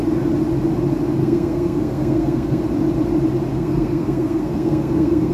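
Cabin noise inside a Boeing 757-200 airliner on its approach: a steady drone of engines and airflow with a strong, even hum low in pitch.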